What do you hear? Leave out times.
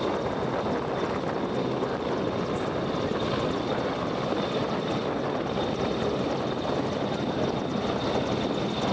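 Royal Navy AgustaWestland Merlin helicopter in a low hover.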